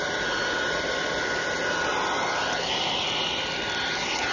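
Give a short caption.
Homemade bucket forge burning hard with forced air: a loud, steady rushing noise with a faint, steady whine running through it.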